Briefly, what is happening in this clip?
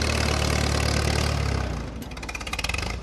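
Minneapolis Moline tractor engine running steadily under load while pulling a weight-transfer sled.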